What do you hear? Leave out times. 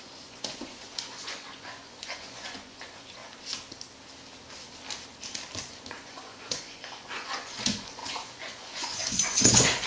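A large wolf-like dog and a pit bull puppy play-fighting on a hard floor: scuffling, with claws clicking and scraping.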